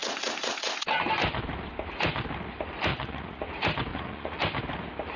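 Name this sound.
shotgun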